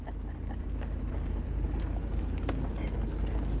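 A vehicle rolling slowly along a dirt track, heard from inside: a steady low rumble of engine and tyres, with a couple of faint clicks about halfway through.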